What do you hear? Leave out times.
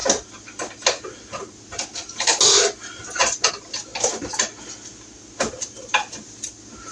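Irregular clicks and snaps of a hand tool working 12/2 Romex wires at a plastic electrical box, scattered unevenly, with a few louder snaps.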